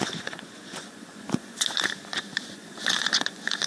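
Clear plastic bag holding a model kit's plastic sprues crinkling and crackling as it is handled, in short spells about two seconds in and again from about three seconds in.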